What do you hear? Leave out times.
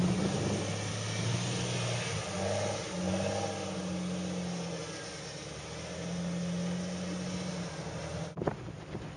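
Jeep Wrangler Rubicon engine revving up and down at low speed as the 4x4 crawls over rock ledges, with wind noise on the microphone.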